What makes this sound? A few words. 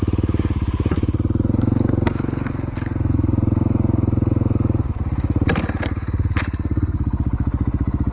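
motorcycle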